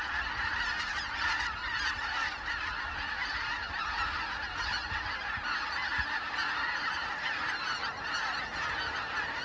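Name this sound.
goose flock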